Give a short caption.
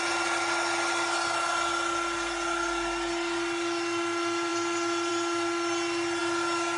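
Battery-powered trim router running steadily with a high whine while its V-bit engraves lines into a film-faced plywood board, fed slowly by a CNC gantry.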